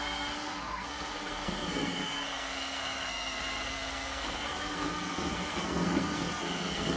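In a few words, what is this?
power tool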